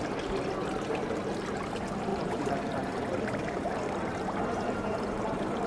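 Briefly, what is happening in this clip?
Water welling up in a granite street fountain's bowl and running over its rim into the drain grate below, a steady trickle.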